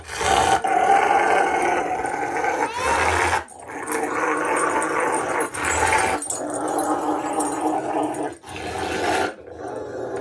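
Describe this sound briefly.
Rottweiler growling in long, drawn-out growls while being rubbed dry with a towel.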